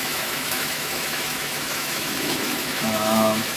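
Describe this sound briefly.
Food sizzling on a Korean barbecue grill: a steady, soft frying hiss.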